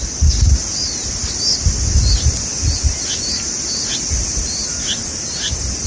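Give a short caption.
Red-vented bulbul nestlings begging for food with short, high chirps again and again, over a steady high drone of crickets.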